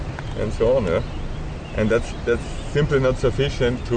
devinska nova ves, near VW logistics center
environmental and civil rights activist indicating the impact of the slovak automotive cluster on the region